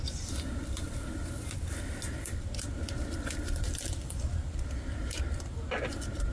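Adhesive vinyl stencil being peeled off a glass bottle by hand: faint, scattered crackles and ticks as the vinyl lifts away and crumples.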